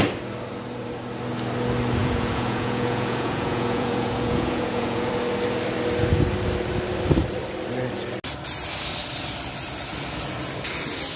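Steady hum of a small power tool's motor running. About eight seconds in it changes abruptly to a steady, high hiss.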